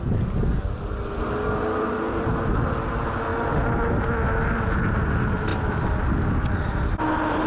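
Wind rumbling on the microphone of a moving Ecotric 500 W electric bike, with the motor's steady whine. About six and a half seconds in, the whine switches abruptly to a lower steady pitch.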